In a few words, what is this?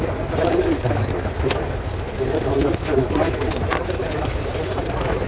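laptop disassembly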